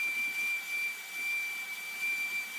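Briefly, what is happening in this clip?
Portable carpet spot cleaner's suction motor running while its nozzle is worked over the carpet to draw the sprayed water back up. For the first moment it is a louder, lower steady hum close up.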